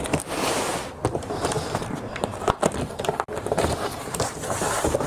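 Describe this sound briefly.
Cardboard box and its packing being handled and rummaged through: scraping and flexing of cardboard flaps, rustling and crinkling of wrappings, with many irregular clicks and knocks.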